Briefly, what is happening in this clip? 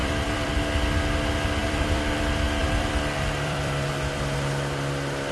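Small boat's outboard motor running steadily under way.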